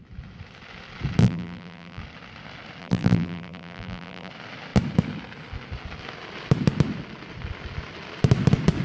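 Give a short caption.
Daytime fireworks.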